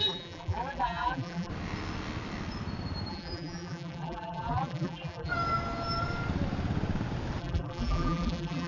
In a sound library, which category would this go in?
Soundscapes > Urban